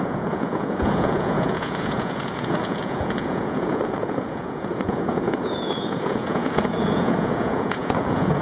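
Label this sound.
fireworks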